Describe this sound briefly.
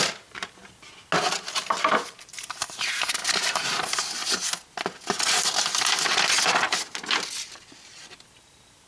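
Cardboard model-kit box being opened and its paper instruction manual handled and leafed through: irregular rustling and crinkling of paper and card in bursts.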